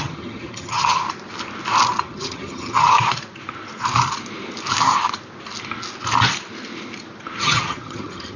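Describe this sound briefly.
Fishing knife cutting a sea bass fillet away from the backbone: irregular crunching and scraping strokes as the blade works along the bones.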